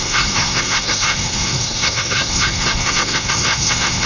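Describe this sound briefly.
Ultrasonic cleaner running: a steady high-pitched whine that wavers slightly, over a fine, rapid crackling buzz from the tank and a faint low hum.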